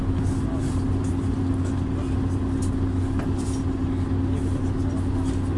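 Volvo Carrus city bus heard from inside the cabin: a steady engine and drivetrain drone with a low hum that holds one pitch, and a few faint light ticks and rattles.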